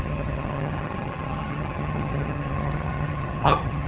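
Steady supermarket background hum with a faint steady tone running through it. About three and a half seconds in comes one short, sharp sudden sound.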